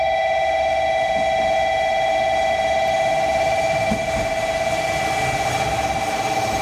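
KiHa 47 diesel railcar pulling slowly into the platform and rolling past, its low running rumble growing from about three and a half seconds in, with one clunk. A loud steady high-pitched tone sounds throughout.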